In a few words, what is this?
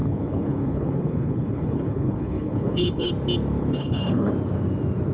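motorcycle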